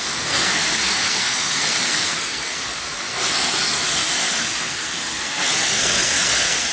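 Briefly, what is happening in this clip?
Steam locomotive starting a train away.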